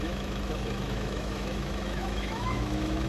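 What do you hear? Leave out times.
A vehicle engine idling steadily, with faint voices talking over it.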